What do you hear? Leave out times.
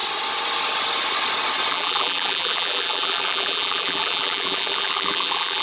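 Hilti DCH 300 hand-held electric diamond cutter running steadily, its 305 mm diamond blade grinding dry through a concrete block.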